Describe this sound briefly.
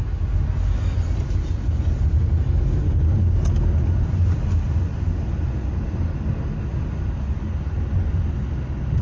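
Steady low rumble of a car driving along a road, the engine and road noise heard from inside the cabin.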